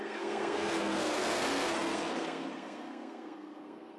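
Two stock cars running side by side at speed pass by, engines swelling to a peak about a second or two in and then fading away.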